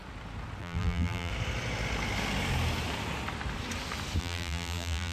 Sound effects > Vehicles
Recording of a car near a roundabout in Hervanta, Tampere, Finland. Recorded with an iPhone 14.
automobile, car, outside, vehicle